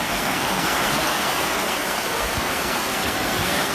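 Sea surf washing and breaking against boulders in a steady, even rush.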